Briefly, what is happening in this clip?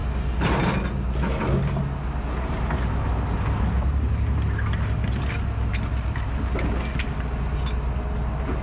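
Diesel engines of John Deere track excavators running steadily.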